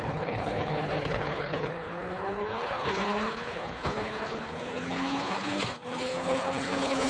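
Race car accelerating hard, its engine note climbing and dropping back with each of three upshifts, then falling in pitch as it goes past.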